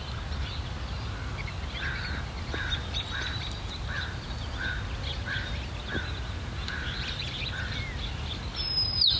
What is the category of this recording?
Soundscapes > Nature